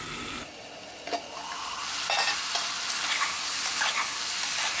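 Peas, cauliflower and potato sizzling in oil in a pressure cooker while being stirred with a spatula, which scrapes and taps against the pot a few times.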